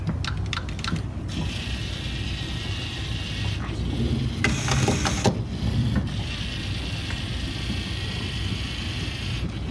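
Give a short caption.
LEGO Mindstorms robot's electric motors and gears whirring as it drives and works its attachments, with a few louder clacks and bursts along the way.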